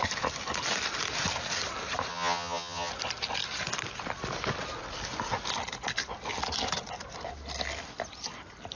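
A dog rooting in leafy garden plants and soil, sniffing and mouthing a white root vegetable: continuous rustling and crackling broken by many sharp, irregular clicks.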